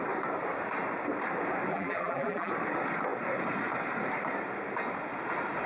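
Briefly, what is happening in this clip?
Steam train passing close by, tender-first.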